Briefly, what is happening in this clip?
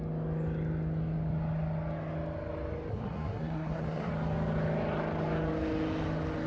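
Twin-engine propeller airplane flying low overhead. Its propeller drone.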